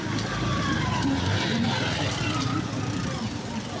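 A motor vehicle passing close by with its engine running, and people's voices in the background.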